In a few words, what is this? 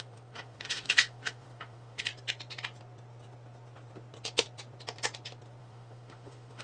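plastic parts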